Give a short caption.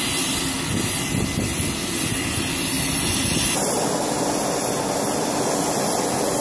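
Jet engines running steadily: a constant rush with a thin high whine on top.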